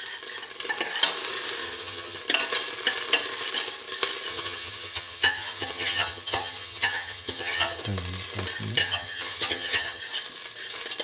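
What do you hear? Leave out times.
Cumin seeds sizzling and spluttering in hot oil in a stainless steel pan, stirred with a spatula.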